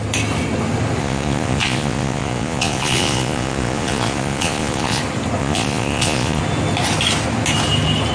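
A metal spoon stirring and mashing thick cooked toor dal with raw mango in a metal bowl, clinking irregularly against the bowl's sides and bottom. A few strikes ring briefly.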